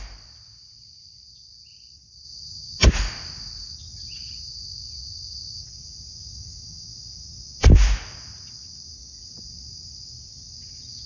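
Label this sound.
rifle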